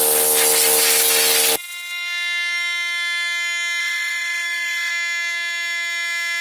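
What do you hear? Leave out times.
Compressed-air blow gun on a coiled air hose hissing loudly as it blows sawdust off a laser-cut MDF sheet.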